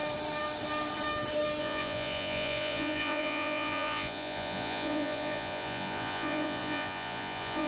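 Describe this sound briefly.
CNC router spindle whining at a steady high pitch as its bit carves a relief pattern into a wooden door panel, over the hiss of cutting. The whine swells and fades as the cutter moves through the wood.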